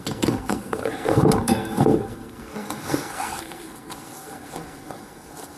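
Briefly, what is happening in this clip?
Paper colouring books being shifted and handled on a table.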